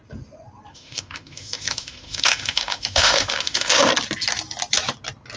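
Foil trading-card pack wrapper crinkling and tearing as gloved hands open it, a dense crackle that builds from about half a second in, is loudest in the middle and tails off near the end.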